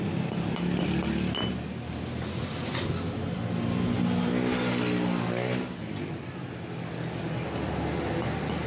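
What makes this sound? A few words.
motor vehicle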